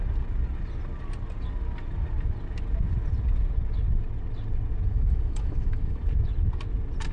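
Light clicks of plastic spark plug wires and the distributor cap being handled, with a quick run of clicks near the end, over a steady low rumble.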